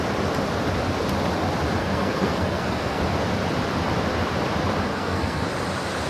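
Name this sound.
stream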